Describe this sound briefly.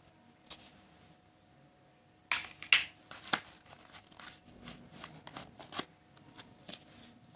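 Chunky plastic elephant jigsaw puzzle pieces being lifted, slid and set down on a paper backing sheet: scattered clacks, scrapes and paper rustles at irregular intervals.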